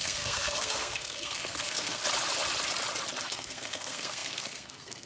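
Muddy river water pouring and splashing out of a large clay pottery pot into a basin, a steady gush that eases off near the end.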